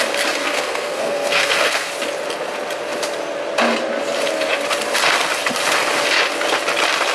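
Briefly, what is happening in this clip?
Excavator demolishing a wood-framed house: timber framing, siding and roofing cracking, splintering and crashing down in irregular bursts. Under it runs the excavator's steady drone.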